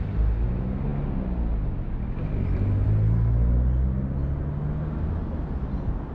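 A car passing close by, its engine note rising and then falling away, loudest about two and a half to three and a half seconds in, over a low steady traffic rumble.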